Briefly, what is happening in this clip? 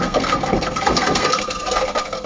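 A whisk beating a thin mustard, olive oil and spice mixture in a stainless steel bowl: rapid, steady scraping strokes against the metal.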